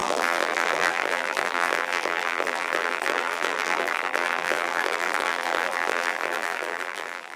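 Audience applauding: a dense patter of many hands clapping, holding steady and fading out near the end.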